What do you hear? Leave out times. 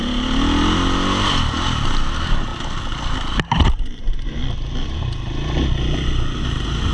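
KTM enduro motorcycle engine running under load on a dirt trail, its revs rising and falling as the throttle is worked.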